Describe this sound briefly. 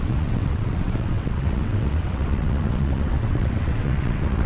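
Steady wind rush on the microphone and low road rumble from a car travelling at about 80 km/h on a highway.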